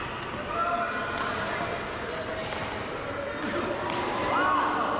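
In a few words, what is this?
badminton racket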